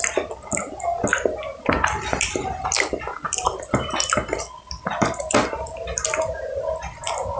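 Close-miked eating by hand: fingers squishing rice into wet curry, mixed with wet chewing and lip smacks, heard as irregular short clicks and smacks.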